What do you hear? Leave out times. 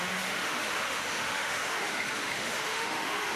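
Jeep Wrangler JKU engine revving hard under load while climbing a steep dirt hill, its pitch rising and falling as the tyres spin for grip.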